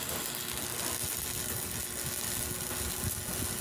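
Shielded metal arc (stick) welding on a steel truck axle tube: the arc gives a steady, dense crackle.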